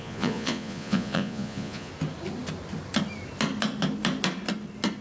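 Metal spatulas tapping and scraping on a large tawa griddle as minced meat is spread out over it: scattered clacks, then a quick run of about ten near the end, over a faint sizzle.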